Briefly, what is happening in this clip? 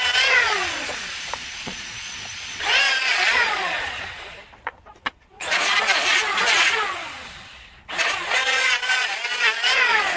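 Handheld electric power planer shaving a teak beam in repeated passes, its motor whine dipping in pitch as the blades bite and recovering between cuts.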